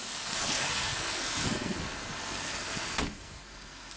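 Movement and a rushing hiss as a person gets out of a car, then a car door shut with one loud thump about three seconds in.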